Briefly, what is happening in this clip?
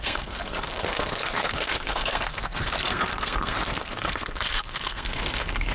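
Crinkling and tearing as a box of chocolates is unwrapped by hand.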